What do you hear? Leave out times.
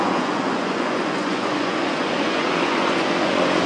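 Motor traffic running steadily in the background.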